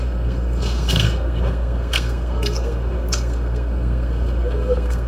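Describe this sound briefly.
Chewing a mouthful of food with the mouth closed, with scattered short, soft wet clicks and smacks from the mouth.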